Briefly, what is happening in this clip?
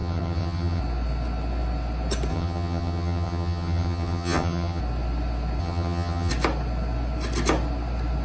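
Sparse, irregular light knocks and clicks of hand tools and wood on a workbench during hand-cut dovetail work.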